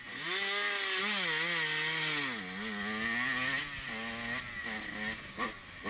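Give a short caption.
Yamaha YZ two-stroke dirt bike engine revving hard under acceleration.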